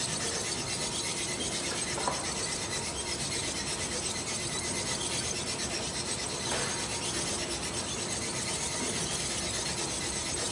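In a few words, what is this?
capsules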